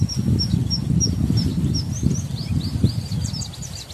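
A small bird calling in a run of short high chirps, about three a second, turning into quicker sliding chirps in the second half. Under it, an uneven low rumble on the microphone, the loudest sound, swelling at the start and fading near the end.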